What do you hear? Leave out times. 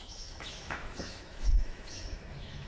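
Small birds chirping over and over.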